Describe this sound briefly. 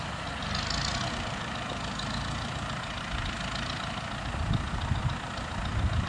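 Ferguson TEF-20 tractor's four-cylinder diesel engine running steadily as it pulls a springtine grass harrow.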